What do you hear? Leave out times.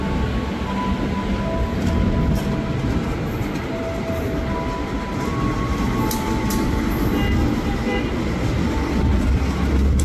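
KAI diesel-electric locomotive running through the station with a steady low rumble.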